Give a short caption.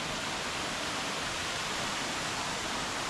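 Waterfall rushing steadily, a loud, even roar of falling water.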